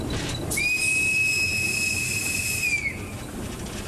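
TEM2 diesel shunting locomotive's whistle giving one steady, high-pitched blast of about two and a half seconds, starting nearly a second in, as a warning at a road crossing. Underneath, the diesel engine runs and the wheels rumble, heard from inside the cab.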